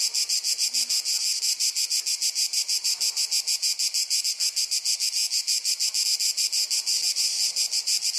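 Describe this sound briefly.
A loud chorus of summer insects, a dense high-pitched buzzing that pulses rapidly and evenly and holds steady throughout.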